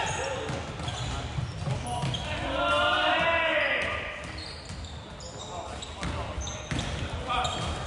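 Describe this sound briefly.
Voices calling out across a large, echoing sports hall during a basketball game, with a basketball bouncing on the court as a string of short thuds.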